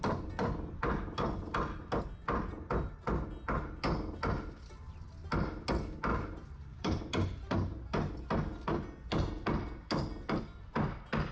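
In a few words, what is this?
hammer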